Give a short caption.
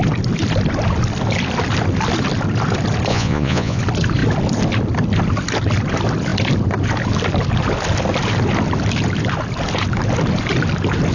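Sea kayak moving through choppy water: water splashing and slapping irregularly against the hull, over a steady low rumble of wind on the microphone.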